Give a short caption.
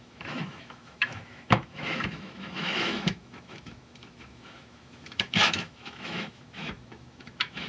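Hand handling of metal mini milling machine kit parts on a wooden baseboard.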